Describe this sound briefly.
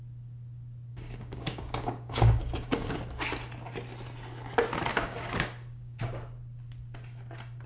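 Clear plastic blister packaging and cardboard box being handled.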